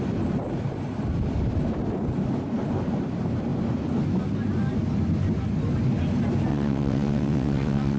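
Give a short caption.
Meter-gauge passenger train running along the track, heard from a carriage window: a steady rumble of wheels on rail with occasional clacks.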